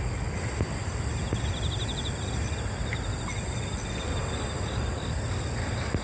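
Night insects chirping in rapid pulsed trills over a low steady rumble, with a few sharp clicks, the loudest near the end.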